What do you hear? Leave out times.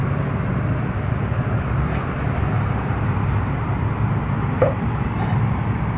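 Steady low hum with a hiss and a faint, steady high-pitched tone.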